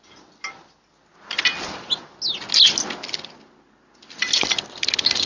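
Small birds splashing and fluttering at a shallow metal water bowl in several short bursts, with a short falling chirp about two and a half seconds in and a single sharp knock about four and a half seconds in.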